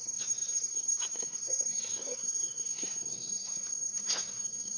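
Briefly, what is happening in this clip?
Steady high-pitched drone of insects in the orchard, with a few faint clicks scattered through it.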